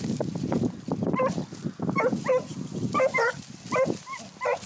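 Porcelaine hounds on long leads giving tongue in short, high yelping calls, about six of them from around two seconds in, as they work a wild boar's scent line. Footsteps and rustling through grass come before the calls.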